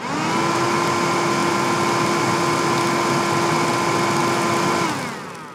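Oreck Electrikbroom handheld vacuum cleaner switched on, its motor spinning up within half a second to a steady high whine over a rush of air. It is switched off about five seconds in, and the whine falls in pitch as the motor winds down.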